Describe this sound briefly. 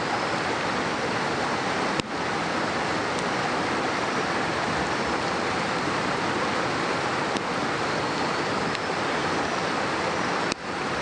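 Steady rushing of flowing water, like a stream.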